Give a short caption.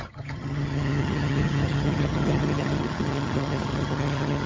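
Small sailboat under way.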